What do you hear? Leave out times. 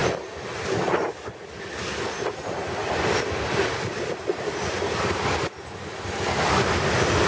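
Freight train of tank cars rolling past close by: a loud, steady rumble of steel wheels on rail with clattering over the rail joints.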